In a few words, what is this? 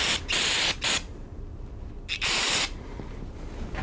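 aerosol spray can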